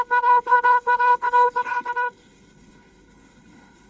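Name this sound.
horn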